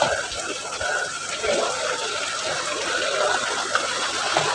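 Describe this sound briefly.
Half-boiled rice tipped from a stainless-steel colander into a wok of masala and pushed out with a spatula: a soft, steady rushing noise with a few light scrapes and taps.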